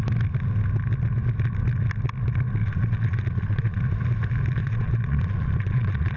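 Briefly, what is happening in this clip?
Wind buffeting the action camera's microphone while riding: a steady, loud, low rumble.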